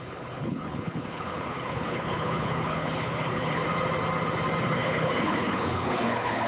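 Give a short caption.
A Class 66 diesel locomotive's EMD two-stroke V12 engine grows louder as it approaches and runs past.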